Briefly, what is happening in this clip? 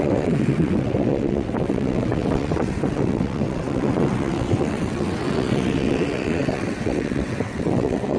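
Busy city road traffic.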